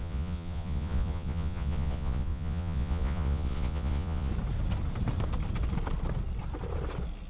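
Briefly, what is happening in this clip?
Yeti SB6 mountain bike descending dry dirt singletrack: a heavy rumble of wind and trail buzz on the camera microphone, with tyres rolling on dirt and frequent rattles and knocks from the bike.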